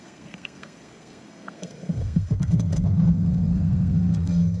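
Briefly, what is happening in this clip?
A few sharp metallic clinks of hand tools being handled on a steel milling vise.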